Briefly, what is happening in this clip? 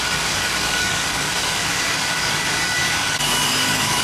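Steady machine noise: a whirring hiss with several steady high whines.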